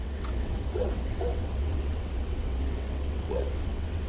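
Young nursing puppies giving four short, faint whimpering squeaks while their mother tends them, over a steady low background hum.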